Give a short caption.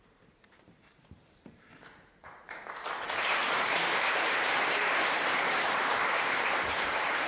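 Audience applause.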